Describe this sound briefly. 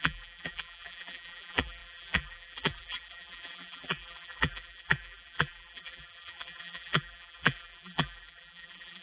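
Wooden baton striking the spine of an ESEE Laser Strike fixed-blade knife to drive it through a piece of dry, hard madrone: sharp knocks in irregular runs.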